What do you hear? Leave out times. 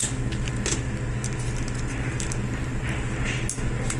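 Small clicks and crackles of hands working a Porsche Cayenne key fob and CR2032 coin-cell batteries.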